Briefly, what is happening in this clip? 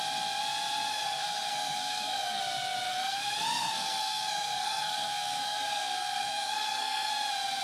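FPV cine drone's motors and propellers whining steadily in flight.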